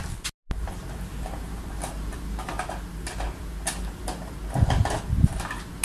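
Irregular small plastic clicks and rattles as the hull of a Heng Long King Tiger RC tank is handled and its battery compartment on the underside is opened, with a few duller knocks about four and a half seconds in.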